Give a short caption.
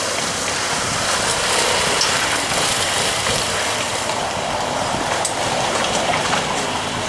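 A steady rushing hiss, with a few short, sharp knocks scattered through it.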